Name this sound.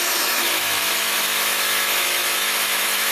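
power drill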